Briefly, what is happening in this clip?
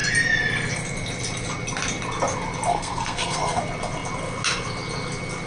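Steel spoon scooping soft curd cream from a steel bowl.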